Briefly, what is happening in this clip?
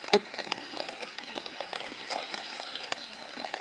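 Steady rain pattering on a pond's surface, with a songbird singing over it.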